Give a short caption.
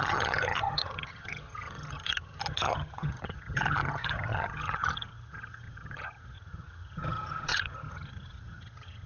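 Muffled underwater noise picked up by a submerged camera.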